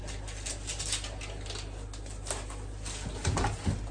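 Light clicks and taps of kitchen work on a counter, with a couple of dull knocks about three and a half seconds in, over a steady low hum.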